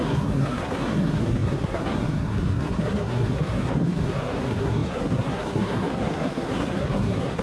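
Steady, loud wind rush over the microphone of a small keychain camera riding on a radio-controlled FPV plane in flight.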